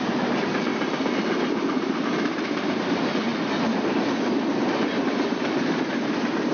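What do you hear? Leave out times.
BNSF local freight train rolling steadily past, a continuous loud rumble of cars and wheels with a clickety-clack of wheels over the rail joints.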